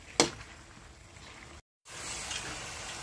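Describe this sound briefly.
Sausages frying in a little liquid and fat in a wok: a steady sizzle with sharp clicks and pops now and then.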